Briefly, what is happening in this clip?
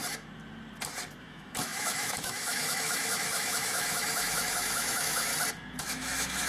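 A LEGO Power Functions electric motor driving plastic Technic gears gives two brief spurts.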